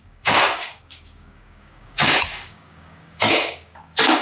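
Tokyo Marui Hi-Capa 5.1 gas blowback airsoft pistol firing four shots at uneven intervals, each a sharp crack that dies away in about half a second.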